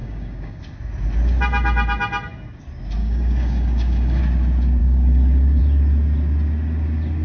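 Heavy garbage truck's engine rumbling, a short horn toot about one and a half seconds in, then the engine pulling harder and growing louder as the truck moves off.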